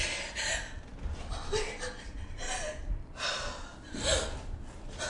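A person gasping for breath, a rapid run of ragged breaths about one a second, some with a faint whimpering voice in them, over a low rumble.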